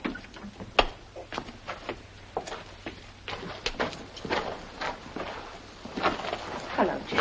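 Horse hooves clopping irregularly, a few loose knocks a second, with faint voices in the background.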